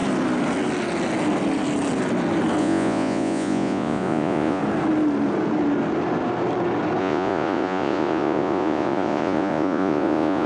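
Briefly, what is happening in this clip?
A pack of short-track race trucks racing at full throttle on a paved oval, many engines running loud at once. Their engine notes slide down and climb back up again and again as the trucks lift into the turns and accelerate down the straights.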